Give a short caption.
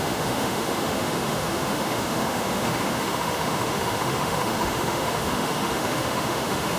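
Steady low-level running noise of a vehicle.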